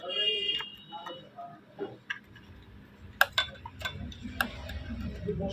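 Irregular light clicks and taps, about half a dozen spread through the middle and end, with a faint voice in the background early on.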